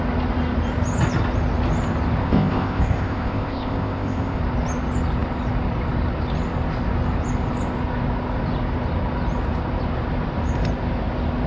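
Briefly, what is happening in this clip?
Electric suburban train standing at a platform, its equipment giving a steady low hum, while small birds chirp throughout.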